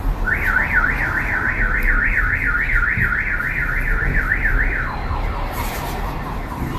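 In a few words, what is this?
vehicle alarm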